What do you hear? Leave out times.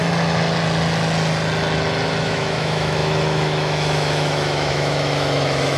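International Harvester tractor's turbocharged diesel engine running hard under load while pulling a weight transfer sled. Its pitch slowly sinks as the sled's weight builds.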